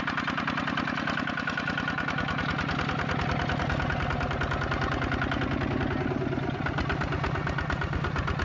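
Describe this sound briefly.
Kubota RT140 walking tractor's single-cylinder diesel engine chugging steadily with rapid, even firing pulses as it pulls a plough through the soil. Its note and loudness shift abruptly a few times.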